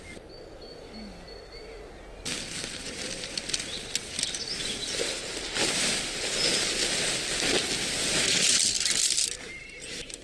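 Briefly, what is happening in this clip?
An MSR Hubba tent's fly and poles being handled and rustled as the tent is pitched.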